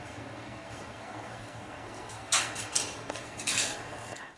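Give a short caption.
Handling noises over a low steady hum: a few brief rustles.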